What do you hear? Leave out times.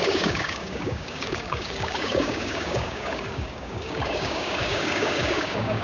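Small sea waves washing onto a beach, with wind on the microphone.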